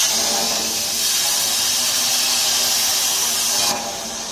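Plasma torch of a CNC pipe cutting machine cutting a hole through a round steel pipe: a loud steady hiss that starts suddenly just after the start and cuts off sharply near the end.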